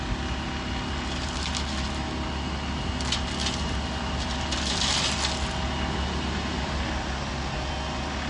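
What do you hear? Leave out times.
McConnell 8085TT flail hedge cutter on a Fendt 716 Vario tractor running with a steady drone, with bursts of cracking and splintering as the flail head shreds hedge branches.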